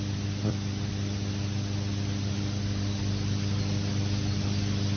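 Steady low electrical hum with a constant hiss, with one faint click about two-thirds of a second in.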